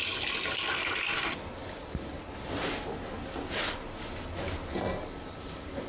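Curdled milk and whey poured from a pan into a cloth-lined steel colander, the liquid splashing as it drains through; the pour stops about one and a half seconds in. Then a small knock and a few short swishes as the cloth is gathered up around the curds.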